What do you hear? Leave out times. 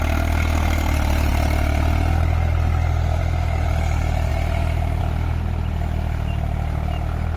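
Eicher 380 tractor's diesel engine running steadily under load while ploughing: a continuous low drone with little change in speed.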